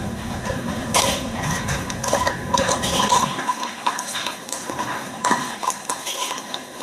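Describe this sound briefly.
Brass threaded socket of a wooden cezve handle being screwed onto the threaded stud of a copper Turkish coffee pot.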